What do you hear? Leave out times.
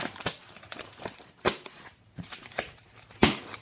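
Scissors cutting and snipping the packing tape on a small cardboard box, with irregular clicks, scrapes and rustles of the cardboard and one louder knock late on.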